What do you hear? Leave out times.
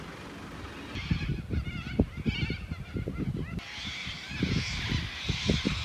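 Birds calling a few times in the background, over irregular low thuds of footsteps.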